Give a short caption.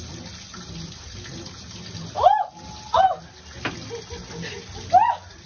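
Water running from a tap, with a few short, loud calls that glide up and down in pitch.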